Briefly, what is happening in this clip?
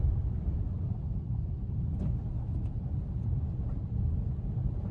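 Road noise inside a car cabin while driving on a wet, slushy snow-covered road: a steady low rumble of engine and tyres.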